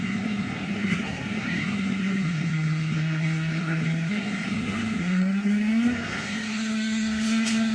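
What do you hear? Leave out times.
Engine of an 8500 lb class pulling truck running hard at high rpm.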